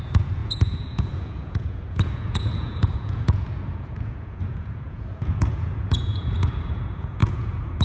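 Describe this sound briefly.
Basketball being dribbled on a hardwood gym floor: repeated sharp bounces through the whole drill, with short high squeaks from sneakers gripping and sliding on the floor between them.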